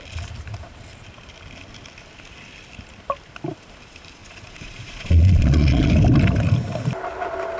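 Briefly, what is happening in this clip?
Scuba diver's regulator breathing underwater.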